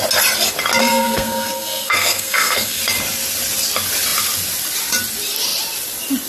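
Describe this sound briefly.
Long metal spatula scraping and knocking against an iron tawa as a roti is pressed and turned, over a faint steady sizzle. Several louder clanks and a few short ringing metal clinks stand out.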